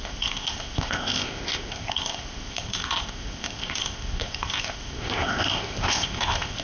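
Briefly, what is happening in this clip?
Close-miked mouth sounds of chewing bubble gum: irregular wet smacks and sharp clicks.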